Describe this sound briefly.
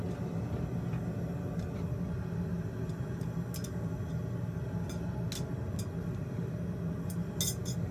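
Farrier's hammer striking a red-hot steel horseshoe on an anvil to shape it, in two quick runs of about five and six ringing blows, with lighter clinks of the shoe and tongs before them. Under it a gas forge runs with a steady rumble.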